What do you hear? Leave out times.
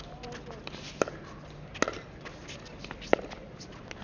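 Pickleball rally.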